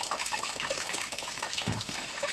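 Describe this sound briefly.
Kitchen tap running steadily into a plastic basin in a stainless steel sink, with wet splashing as a cat's soaked fur is rubbed and washed by hand. A few short knocks come through the running water.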